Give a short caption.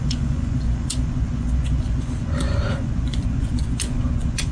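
Hobby knife blade scraping along the edge of a small plastic model part, making about a dozen short, sharp, scratchy clicks at uneven intervals.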